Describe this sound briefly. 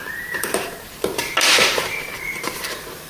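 Packaging being handled and opened by hand: irregular rustles and scattered sharp clicks.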